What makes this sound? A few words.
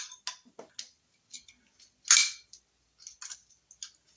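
pliers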